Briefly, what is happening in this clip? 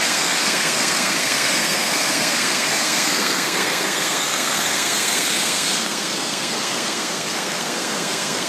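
Steady rushing of a waterfall pouring down a rock cliff, an even hiss with no other sound standing out.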